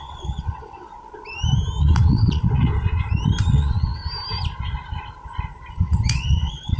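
Black-winged kites calling at the nest: about four wheezy whistled calls, each rising in pitch over roughly a second, the kind of begging calls chicks give while being fed. Underneath is a low rumble and a faint steady hum.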